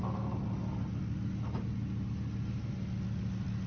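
GM Performance LS 6.2 V8 crate engine idling steadily.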